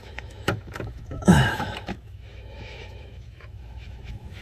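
A few light clicks and taps of steering column parts being handled, with a brief vocal sound falling in pitch about one and a half seconds in.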